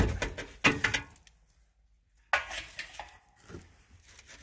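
Metal hubcaps and a wire-spoke wheel cover clattering and scraping as they are shifted about in a pile of junk. There are a few sharp knocks in the first second, a short silent gap midway, then more clatter.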